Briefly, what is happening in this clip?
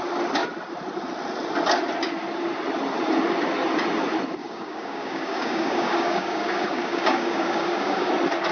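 Several long-reach Caterpillar excavators working a canal bank: a steady diesel engine and hydraulic drone, with repeated sharp metallic clanks and squeaks from the buckets, booms and tracks.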